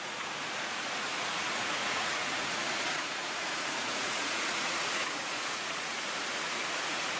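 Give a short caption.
Heavy rain pouring down in a thunderstorm: a steady, loud hiss of the downpour.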